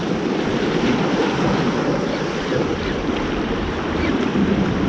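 Small sea waves washing and breaking against breakwater rocks, a steady surf noise, with wind buffeting the microphone.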